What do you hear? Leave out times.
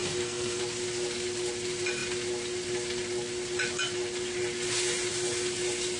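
Chicken sizzling steadily in a frying pan.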